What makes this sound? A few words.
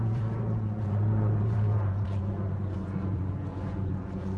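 engine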